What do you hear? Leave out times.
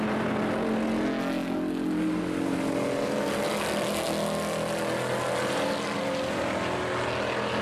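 Several pickup race trucks' engines running at race speed around an oval, several engine notes at once rising and falling as the trucks lap and pass.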